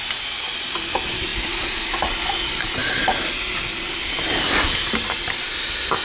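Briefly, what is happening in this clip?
Screwdriver prying at the bendable tabs that hold the brake line to the rear axle housing: scattered light metallic clicks and taps over a steady background hiss.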